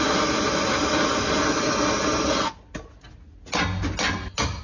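Handheld gas torch hissing steadily as it heats the end of a steel exhaust pipe, shut off abruptly about two and a half seconds in. Then three sharp ball peen hammer strikes on the pipe near the end, tapping out a dimple so an adapter will fit.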